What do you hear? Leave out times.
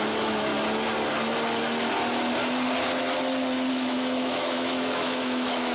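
Dodge Ram's Cummins inline-six turbodiesel at full throttle, dragging a pulling sled.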